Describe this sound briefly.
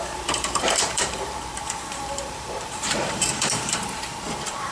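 Scattered light clicks and taps of HO scale model freight cars being set onto the track and lined up by hand.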